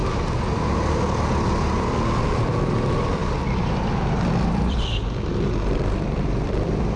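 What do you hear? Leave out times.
Sodi RT8 rental go-kart engine running hard, heard from a camera mounted on the kart's chassis, its pitch rising and falling again and again through the corners over a heavy rumble.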